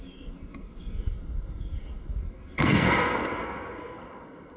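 A single shot from a Smith & Wesson 460 XVR revolver in .460 S&W Magnum, a little under three seconds in, with a long echoing tail that fades over about two seconds. A bird chirps repeatedly in the background.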